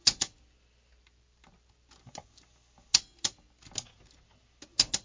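Sharp mechanical clicks, several in close pairs, from the piano-key buttons and transport mechanism of a General Shop CX-457F boombox's auto-reverse cassette deck being worked by hand, over a low steady hum.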